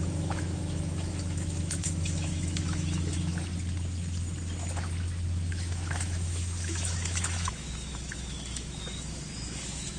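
Steady low motor drone that drops to a lower, quieter hum about seven and a half seconds in, with light water trickling and a sharp click near the start and another about one and a half seconds in.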